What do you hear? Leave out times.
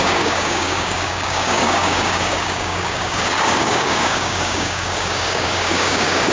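Small sea waves washing onto a rocky shore.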